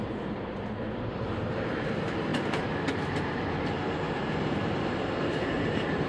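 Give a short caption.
Mercedes-Benz Citaro C2 city bus heard from inside the cabin.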